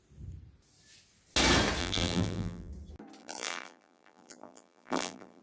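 Metal pieces knocked and set down on a workbench: one heavy thump about one and a half seconds in with a short low ring after it, then several lighter knocks and clicks as aluminium stock and a steel ruler are handled.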